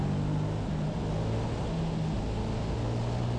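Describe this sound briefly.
SA250 racing kart's engine running hard on track, its note rising and falling over and over as the driver accelerates and lifts through the corners.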